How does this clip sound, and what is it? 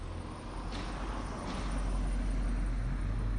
Sound effects > Vehicles
Car 2025-10-27 klo 20.13.02
Sound recording of a car passing by and driving over a manhole cover. Recording done next to Hervannan valtaväylä, Hervanta, Finland. Sound recorded with OnePlus 13 phone. Sound was recorded to be used as data for a binary sound classifier (classifying between a tram and a car).
Car, Field-recording, Finland